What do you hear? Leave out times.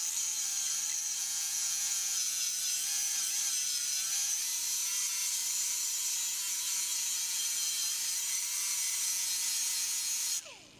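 Small handheld electric grinder with a grinding stone working the dull cutting edge of a steel lawn mower blade to sharpen it. It gives a high motor whine, wavering in pitch, over a grinding hiss.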